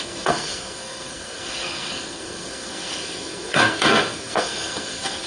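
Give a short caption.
Hammer tapping a nail into a red cumaru hardwood board to punch small centre-mark dimples.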